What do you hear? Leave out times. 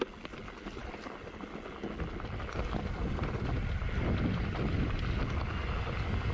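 Wind buffeting the microphone, with a low rumble and scattered rattling knocks from riding fast over rough ground.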